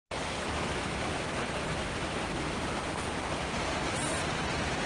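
Muddy floodwater rushing down a street: a steady, even rush of water that starts abruptly a moment in.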